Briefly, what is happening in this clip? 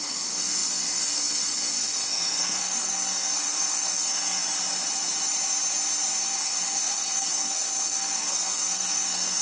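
Rotary tool spinning a coarse abrasive polishing wheel against the edge of a sterling silver bead, grinding down the soldered seam with a steady high whine.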